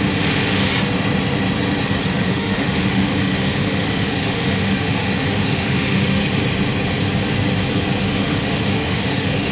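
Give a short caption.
Freight train's cars rolling past over the rails in a steady, continuous low rumble.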